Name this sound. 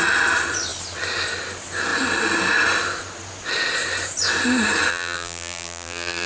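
breathing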